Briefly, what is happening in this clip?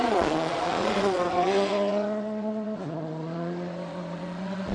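Rally car engines revving hard on a gravel stage, the pitch climbing and dropping back again and again through gear changes.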